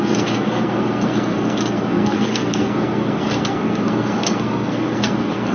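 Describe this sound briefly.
Kitchen scissors snipping fresh herbs into a granite mortar, with short, sharp snips coming irregularly throughout. Under them runs a steady low hum.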